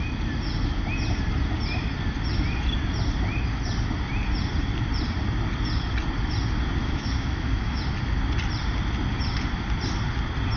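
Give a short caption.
Outdoor ambience: a steady low rumble and a high steady hiss.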